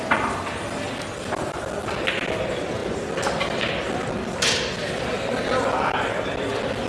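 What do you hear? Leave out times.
Chatter of many voices in a billiard hall, with about half a dozen sharp clicks of carom balls striking each other on the tables around.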